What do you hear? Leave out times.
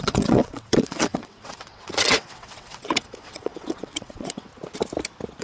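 Irregular clicks, knocks and clatter of hand tools and metal parts handled on a wooden workbench, as a brake lining block is set on a steel brake band and clamped in place with locking pliers.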